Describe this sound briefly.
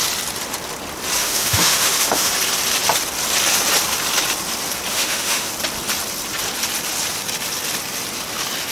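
Fiberglass cloth rustling as gloved hands unroll and smooth it over wet epoxy on the panel, with a few sharp clicks and taps along the way.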